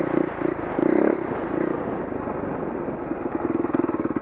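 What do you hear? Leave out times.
Dirt bike engine running under way, the revs rising and falling with the throttle.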